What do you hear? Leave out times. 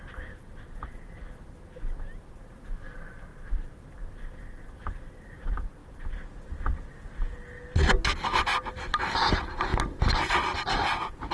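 Soft breathing puffs close to the microphone.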